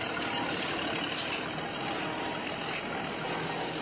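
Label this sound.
bulldozer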